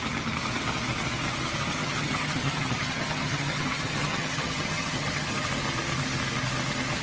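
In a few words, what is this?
geyser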